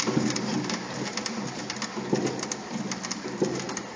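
Hand-operated lever water pump being worked fast: water gurgling and splashing through the pump and clear column, with irregular clicks and knocks from the mechanism.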